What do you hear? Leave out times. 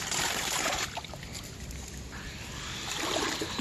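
Shallow, muddy river water sloshing and splashing as arms and hands work through it.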